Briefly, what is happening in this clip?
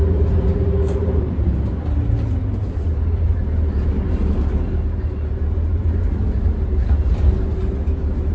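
Route bus engine running with a heavy low rumble, heard from inside the bus.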